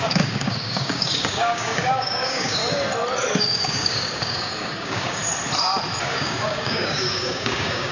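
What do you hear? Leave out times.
Basketball game in a gymnasium: a ball bouncing on the hardwood court, with players and spectators talking and calling out throughout, echoing in the hall.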